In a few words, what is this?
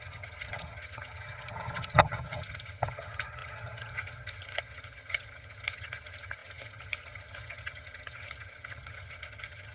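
underwater water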